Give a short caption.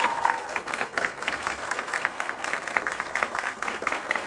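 Small audience applauding with steady clapping. Early on, one voice gives a long cheer that rises and falls in pitch.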